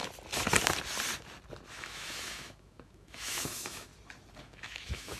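Packaging being torn open and crinkled by hand, in several bursts with short pauses between.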